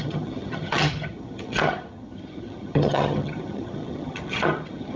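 Kitchen handling sounds: five separate sharp knocks and clatters a second or so apart, as things are set down and moved about on a kitchen counter.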